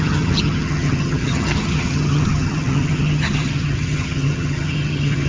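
Wind buffeting an action-camera microphone in open country: a steady, uneven low rumble, with a couple of faint clicks.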